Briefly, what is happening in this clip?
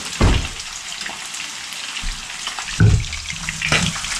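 Flour-coated whiting frying in oil in a pan: a steady sizzle with fine crackling.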